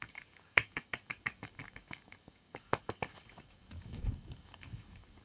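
Quick, irregular clicks of a plastic pet grooming brush as it brushes a cat, several a second, thinning out after about three and a half seconds. A low rumble of handling follows around four seconds in.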